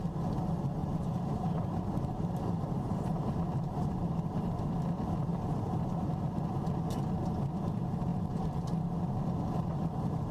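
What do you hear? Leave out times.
Cabin noise inside a Boeing 777-300ER airliner in flight near the top of descent: a steady low drone of the engines and the rushing airflow, unchanging throughout.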